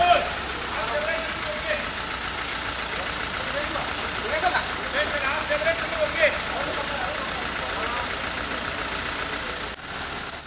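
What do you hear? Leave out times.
Mobile crane's engine running steadily.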